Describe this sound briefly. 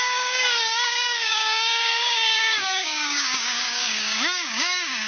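Traxxas T-Maxx 2.5 nitro RC truck's small two-stroke glow engine, revved up and down over and over as the truck is driven.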